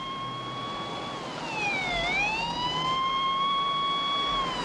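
Police car siren wailing: a held tone that dips and climbs back about two seconds in, then holds again and starts falling near the end.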